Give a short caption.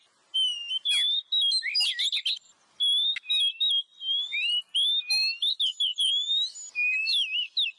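Oriental magpie-robin (kacer) singing loudly.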